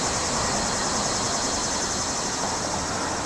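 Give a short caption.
Steady, continuous traffic noise from a nearby highway.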